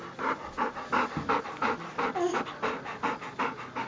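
A dog panting steadily, at about three quick breaths a second.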